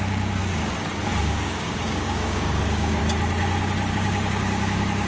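Chevrolet S10 pickup's engine running at low speed while it maneuvers a gooseneck trailer loaded with over 14,000 pounds. Its low hum dips and changes briefly about a second in, then runs steadily again.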